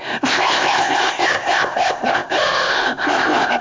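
A woman laughing, in a run of short bursts with one longer drawn-out laugh past the middle.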